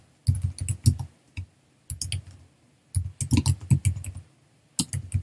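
Typing on a computer keyboard: quick runs of keystrokes separated by short pauses.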